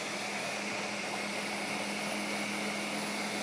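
Ninja blender motor running at a steady speed, a constant low hum under a high whir.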